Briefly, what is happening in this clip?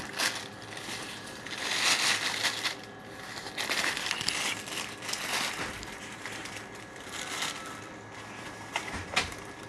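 Plastic bags and grocery packaging rustling and crinkling in several separate bursts as groceries are handled.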